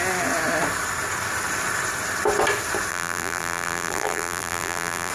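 Sayote (chayote) strips and sliced pork sizzling in a frying pan as a wooden spatula stirs them. Steady sizzle, with a few sharp knocks about two and a half seconds in and one near four seconds.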